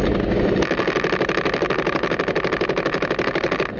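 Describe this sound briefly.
AH-1 Cobra attack helicopter's chin-turret 20 mm gatling cannon firing one long continuous burst, a very rapid unbroken stream of shots over the helicopter's rotor and engine noise.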